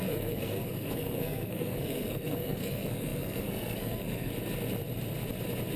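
Airbus A320 heard from the flight deck during its takeoff roll: a loud, steady rumble of the jet engines, airflow and wheels on the runway, with a faint steady hum.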